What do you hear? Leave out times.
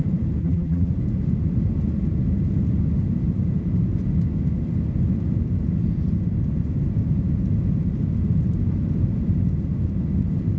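Steady low roar inside the cabin of a Boeing 737 Next Generation jet climbing out after takeoff: its CFM56-7B turbofan engines at climb power and air rushing past the fuselage.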